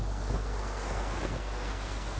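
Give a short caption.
Ocean surf washing onto a sandy beach: a continuous rush of breaking waves over a steady low hum, slowly fading out.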